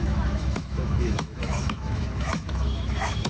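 Cleaver chopping through goliath grouper pieces on a wooden log block: about six sharp chops, irregularly spaced roughly one every half second to a second, over a steady low background rumble.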